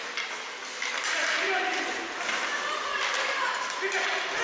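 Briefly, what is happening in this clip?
Live ice hockey play in an indoor rink: skates scraping the ice, a few sharp clacks of sticks and puck, and players' short shouts over a steady rink hum.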